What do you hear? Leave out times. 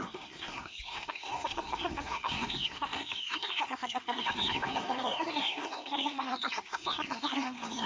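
A flock of chickens clucking and calling as they are let out of their coop.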